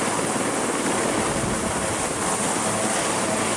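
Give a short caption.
Sikorsky S-61 helicopter's twin turboshaft engines and rotor running close by: a loud, steady rush of rotor and turbine noise.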